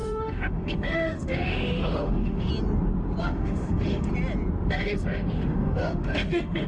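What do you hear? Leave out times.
Women talking inside a moving car, over steady low road and engine noise in the cabin.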